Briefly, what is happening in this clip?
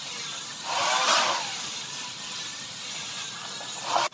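Angle grinder with a sanding disc sanding the curved edge of a pine board, a steady gritty whir.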